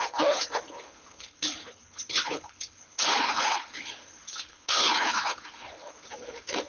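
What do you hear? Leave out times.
A metal spoon stirring a thin sauce in a metal wok, with the liquid sloshing and the spoon clinking and scraping against the pan.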